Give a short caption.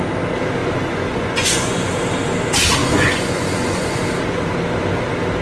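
Long Island Rail Road M7 electric railcar heard from inside its restroom.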